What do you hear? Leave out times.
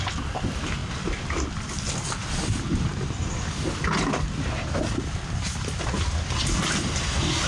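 Rustling and knocking of people moving through leaf litter and settling inside a fabric ground blind.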